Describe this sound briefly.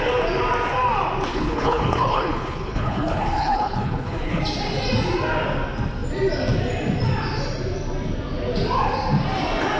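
A basketball bouncing on a hardwood gym floor, with indistinct shouting and chatter from players and spectators echoing in a large hall.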